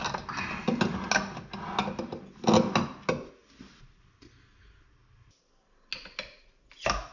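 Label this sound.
whisk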